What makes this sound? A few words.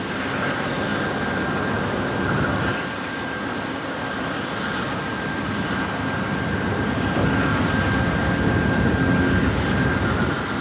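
diesel locomotive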